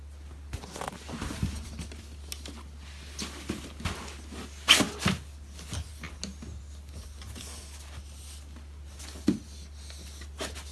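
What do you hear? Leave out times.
Scattered light knocks and taps from cats moving about on a wooden floor.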